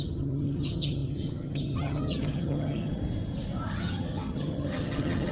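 Small birds chirping repeatedly in short, high, downward chirps over a steady low background noise.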